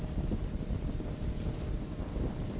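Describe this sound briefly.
Heavy wind buffeting the microphone on a motorboat under way, over the boat's engine and its churning wake.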